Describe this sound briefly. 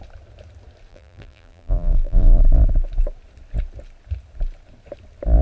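Muffled water movement and small knocks against an underwater camera housing.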